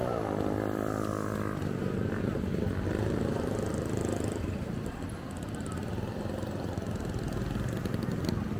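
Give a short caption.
Street traffic: motorcycle and motorized-tricycle engines passing several times, each rising and falling in pitch as it goes by, over a steady bed of road noise. People talk in the background throughout.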